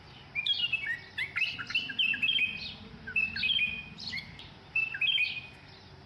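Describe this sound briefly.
Bulbul calling.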